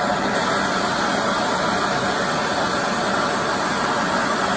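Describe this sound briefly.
Hair dryer blowing steadily, drying a wet guinea pig's coat.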